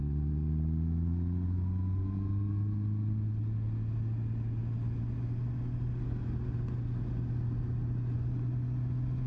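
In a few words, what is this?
motorcycle engine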